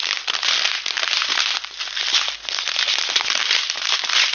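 Small clear plastic bags of diamond painting drills crinkling and crackling as they are handled and turned in the hands.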